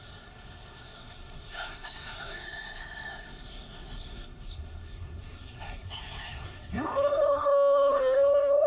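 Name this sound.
dog and rooster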